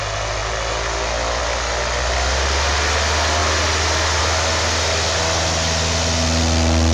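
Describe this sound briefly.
Cessna 150 ski-plane's 150-horsepower engine and propeller running, a steady pitched drone as it taxis and starts its takeoff run.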